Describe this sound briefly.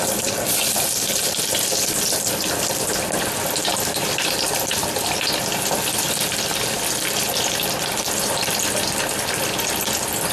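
Floured squirrel pieces deep-frying in hot canola oil in a small electric deep fryer: a steady bubbling hiss with a constant patter of small crackles.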